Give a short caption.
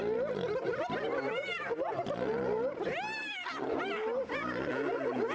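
Spotted hyenas mobbing a lioness on a kill: a din of many overlapping hyena calls that slide up and down in pitch, mixed with the lioness growling and snarling.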